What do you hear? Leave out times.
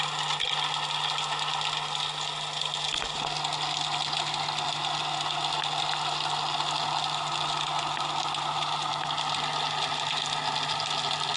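Underwater ambience through a diving camera: a steady low hum under a constant faint crackle, with scattered sharp clicks.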